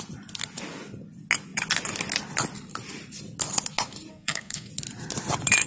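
Lipstick tubes and caps being handled: a string of small clicks and taps as a cap is pushed back on and the tubes are set down beside one another, the sharpest clicks coming in the middle.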